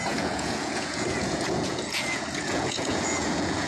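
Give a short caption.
Dragon's Mouth Spring, a hot spring churning and sloshing in its steaming cave, gives a steady rushing water noise.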